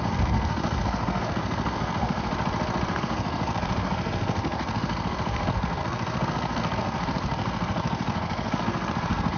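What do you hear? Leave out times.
Engine running steadily in the background.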